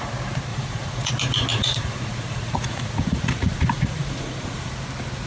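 A quick run of about six sharp clicks in under a second, then a few soft, dull taps: a young red squirrel's claws scrabbling on a fabric-and-mesh pet carrier as it tussles with a hand.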